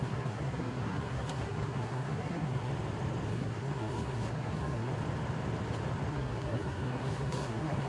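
Steady low rumble of idling emergency vehicle engines, with a few faint clicks.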